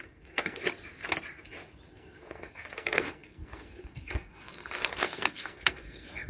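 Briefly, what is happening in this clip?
A puppy pawing and nosing at the water of a foldable fabric paddling pool: irregular small splashes and scratchy rustles of paws on the pool's side.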